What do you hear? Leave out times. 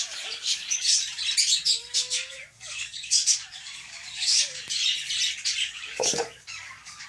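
A flock of small parrots, lovebirds and budgerigars, chattering, chirping and squawking continuously, with wing flaps and a few knocks.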